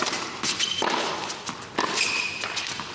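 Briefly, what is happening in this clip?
Tennis rallies on a hard court: repeated sharp racket strikes and ball bounces.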